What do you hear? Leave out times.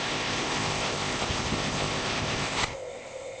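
Holmes-type pop safety valves on a Romulus-type miniature steam locomotive blowing off.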